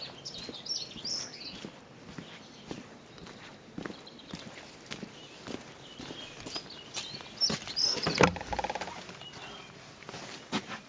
On a small farm in Wales. Using handheld Lom microphones on a stereo bar.
Cymru / Wales, United Kingdom, February 2022